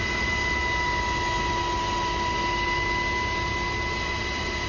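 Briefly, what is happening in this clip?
Aircraft engine noise heard from inside the cabin: a steady drone and rumble with a constant high whine over it.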